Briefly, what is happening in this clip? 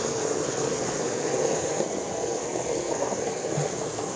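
Steady rush of a small waterfall pouring into a rock pool.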